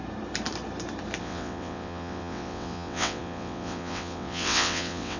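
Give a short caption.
Plastic snack bag of caramel popcorn rustling and crinkling as a hand reaches into it.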